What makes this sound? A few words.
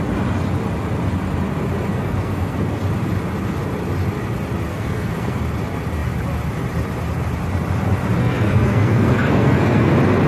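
race car engines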